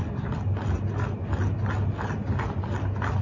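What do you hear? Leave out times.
Sticky lint roller rolled over a shaggy rug, crackling and clicking irregularly as its tape pulls at the fibres, over a low steady hum.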